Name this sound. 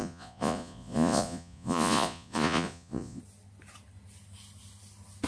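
blender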